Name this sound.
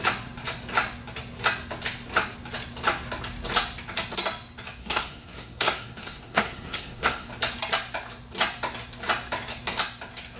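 engine hoist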